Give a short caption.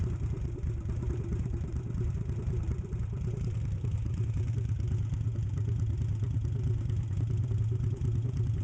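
Freshly built Yamaha XS1 parallel-twin engine, with a 750 big bore kit, rephased to 277 degrees and running short cutoff exhaust pipes, being started on a test stand: a few knocks.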